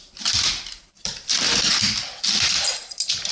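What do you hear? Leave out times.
Small terrier-type dog tussling with a plush toy: about four bursts of scuffling and rustling mixed with the dog's play noises.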